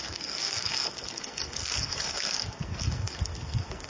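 Paper burger wrapper crinkling and rustling in irregular bursts as it is handled, busiest in the first two and a half seconds or so.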